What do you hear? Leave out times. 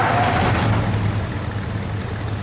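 SUV driving up and coming to a stop, its engine hum dying away.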